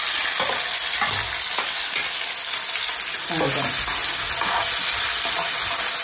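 Chopped tomatoes sizzling in a hot frying pan as they are tipped in and stirred with a steel spoon: a steady, hissing fry.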